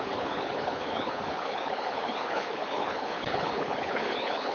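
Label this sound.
stream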